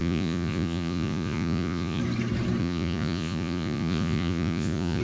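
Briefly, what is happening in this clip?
Reef aquarium water circulation running: a steady wash of moving water over a constant low hum.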